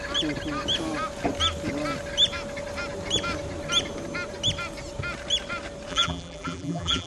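African wild dogs twittering: a steady run of short, high-pitched, bird-like chirps, two or three a second, with some lower whines mixed in. This twittering is their social call among pack members.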